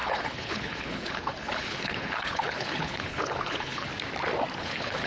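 Sea kayak being paddled: water splashing and dripping off the double-bladed paddle with each stroke and washing along the hull, many small splashes over a steady wash of water.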